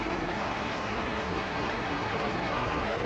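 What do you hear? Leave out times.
Cabin noise played as a white-noise sleep track.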